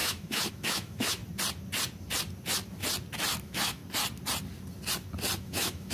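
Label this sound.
scrub brush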